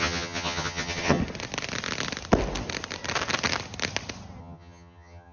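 Ground firework fountains crackling densely as they spray sparks, with two louder bangs among the crackle, then dying away about four seconds in.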